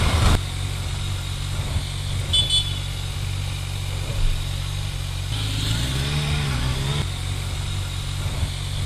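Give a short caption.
Sport motorcycle's engine heard from the rider's seat as it accelerates, the note climbing in pitch and dropping off sharply at each throttle-off or gear change. It settles into steady cruising between the pulls.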